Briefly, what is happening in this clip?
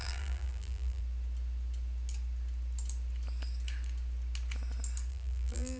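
Scattered computer mouse clicks and keystrokes over a steady low electrical hum on the microphone.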